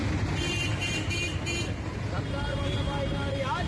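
Roadside traffic with a steady low rumble, and a vehicle horn sounding four short high toots in quick succession in the first two seconds. Voices start up near the end.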